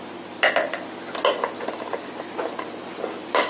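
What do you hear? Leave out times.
Glass honey jars and their lids being handled: a few sharp clicks and knocks of glass and lid being set down and capped.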